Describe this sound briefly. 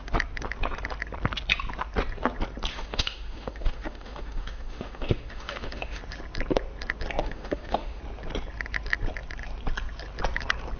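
Close-miked eating sounds: repeated bites into crisp-crusted baked pastries, with chewing and many small crackles and crunches of the crust.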